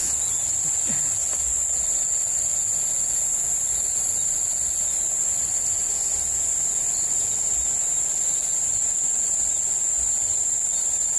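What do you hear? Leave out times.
Crickets trilling in one steady, unbroken high-pitched tone, with a faint low rumble underneath.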